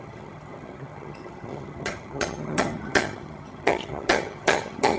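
Hammer blows on the heavy timbers of a king post roof truss being taken apart: after about two seconds of low background, a steady run of sharp strikes, about three a second, with a short pause midway.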